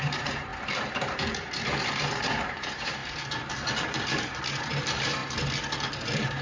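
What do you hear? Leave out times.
Plastic marble run with a motorized chain elevator: the lift's small electric motor runs with a steady hum while marbles clatter and click in quick succession along the plastic tracks and spirals.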